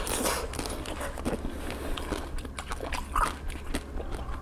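Close-miked chewing and mouth sounds from eating a chocolate-shelled dessert with a soft pink filling: a steady stream of small sticky clicks and smacks as it is chewed.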